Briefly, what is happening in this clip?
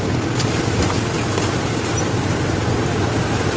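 Light rain falling steadily while wind gusts through the trees.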